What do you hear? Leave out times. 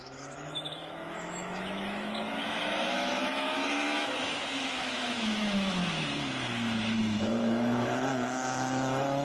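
BMW E30 3 Series slalom car's engine revving up and falling off again and again as the car accelerates and brakes between the cones.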